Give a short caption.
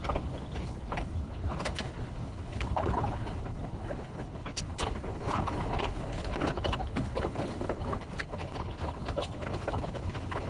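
Scattered small clicks and light metallic knocks as the control knobs are pulled off an old gas grill's stainless front panel, with a bird cooing softly in the background.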